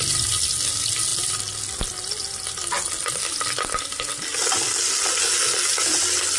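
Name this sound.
frying onions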